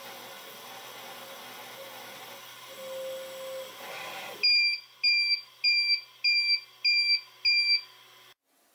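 UP! Mini 3D printer running, with a brief steady stepper-motor whine about two and a half seconds in. Its motor noise then drops and it sounds six short, high beeps about half a second apart, signalling that the print is finished.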